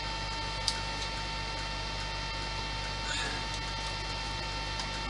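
Steady electrical mains hum with a thin steady high tone above it. There is a faint small click about half a second in and a soft rustle near three seconds in.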